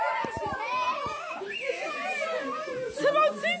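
Excited high-pitched voices of several young people shouting and chattering over one another in celebration, with a few dull bumps about half a second in.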